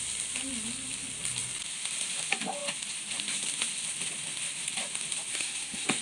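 Rice with sausage and egg sizzling in a hot frying pan while a wooden spatula stirs it, with a steady hiss and scattered short knocks and scrapes of the spatula against the pan.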